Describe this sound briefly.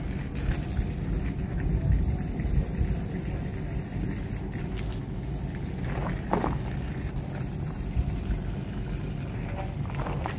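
Water running from a garden hose onto potted plants and soil: a steady trickle and splash, with a few brief knocks.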